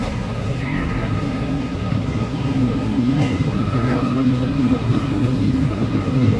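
Steady low mechanical hum of a large warehouse store's sales floor, growing a little louder a few seconds in, with a faint high whine above it and faint distant voices.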